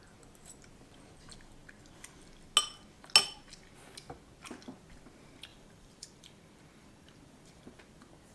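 A child quietly chewing a mouthful of shredded venison birria, with faint wet mouth sounds. A little under three seconds in, a metal fork clinks twice against the ceramic bowl as it is set down.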